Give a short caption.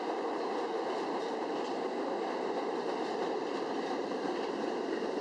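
New York City Subway trains running through the station: a steady, loud rolling rumble of steel wheels on rail that holds throughout as cars pass along the platform.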